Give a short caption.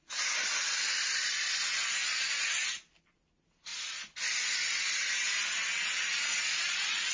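Handheld steam cleaner jetting steam onto curtain fabric to steam-iron it smooth, heard as bursts of hiss.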